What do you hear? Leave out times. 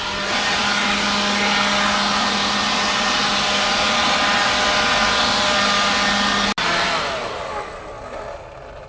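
Leaf blower running steadily, a constant motor hum under a loud rush of air.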